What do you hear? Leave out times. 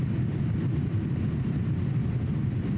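Steady in-flight cabin noise of a Boeing 787-8 airliner: a constant low rumble of engines and airflow heard from a window seat, with no change in level.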